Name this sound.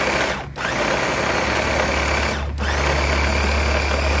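food chopper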